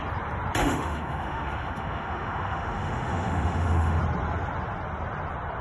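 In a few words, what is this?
splash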